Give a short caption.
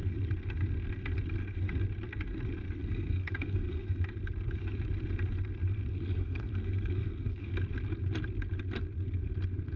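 Road bike rolling over stone paving slabs, heard through a handlebar-mounted camera: a loud, steady rumble of tyre and frame vibration.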